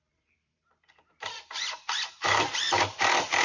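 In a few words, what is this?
power drill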